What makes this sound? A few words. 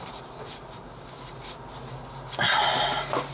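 rag wiping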